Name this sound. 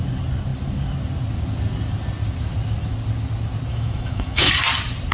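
airgun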